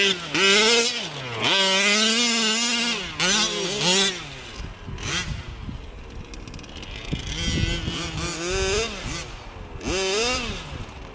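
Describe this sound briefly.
Losi 5ive-T 1/5-scale RC truck's two-stroke petrol engine revving up and down as it is driven, the pitch climbing and dropping with each burst of throttle.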